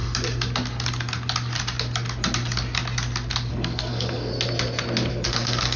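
Fast typing on a computer keyboard, a quick run of keystrokes that thins out for about a second and a half after the middle before picking up again. A steady low hum runs underneath.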